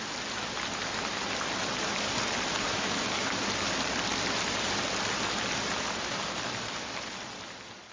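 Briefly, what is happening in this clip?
Heavy rain, a steady hiss of falling drops, swelling in gradually.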